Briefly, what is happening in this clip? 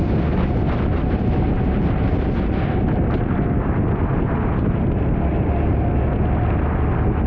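Heavy wind noise buffeting the microphone while riding a motorcycle at speed.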